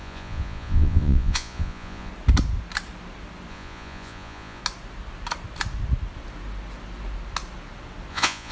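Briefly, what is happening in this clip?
Hand-held hole punch clicking as it punches holes through a strip of cardboard, a sharp click again and again at uneven intervals.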